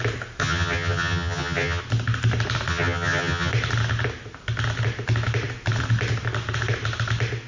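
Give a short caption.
Continuous fast typing on an NJ68 mechanical keyboard with lubed JWK (Jwick) yellow linear switches on a brass plate, stock stabilizers and Filco keycaps: a dense stream of keystroke clacks, broken by a few brief pauses.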